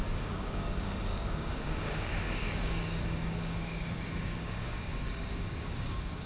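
Steady drone of a demolition excavator's diesel engine running, with a low rumble and a steady hum that grows stronger about two seconds in.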